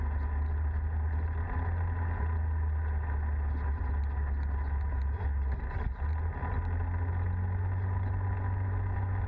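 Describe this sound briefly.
Polaris RZR side-by-side's engine running steadily while driving along a dirt road, a constant low drone with scattered light knocks and rattles from the ride over the gravel.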